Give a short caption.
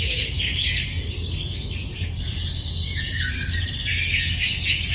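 Early-morning chorus of many songbirds singing at once, overlapping songs and rapid trills, over a steady low hum.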